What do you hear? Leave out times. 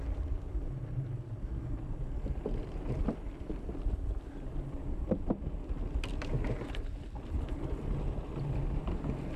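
Mountain bike descending a dirt trail: tyre rumble and wind buffeting the camera microphone, with frequent sharp knocks and rattles from the bike over bumps.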